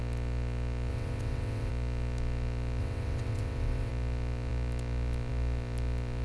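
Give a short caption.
Steady electrical hum with many overtones and a faint hiss, the background of the recording, with a few faint ticks.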